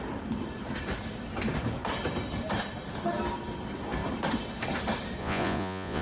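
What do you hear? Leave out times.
LHB passenger coaches rolling past over rail joints and points: a steady rumble of wheels on rail, struck by many sharp, irregular clicks and clacks, with brief recurring squeals from the wheels.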